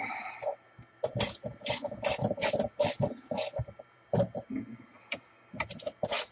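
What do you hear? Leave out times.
Clicks, knocks and light rattles of the plastic and metal housing parts of a Milwaukee portable band saw being handled and fitted, with a screwdriver worked at the housing. The sound comes in an irregular run of sharp taps, and it begins with a short scrape.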